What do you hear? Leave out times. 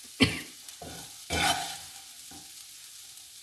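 A metal spatula scraping and knocking in a non-stick frying pan, in irregular strokes, as a stir fry of jackfruit seeds is scooped out into a glass bowl. A faint steady sizzle from the hot pan runs underneath.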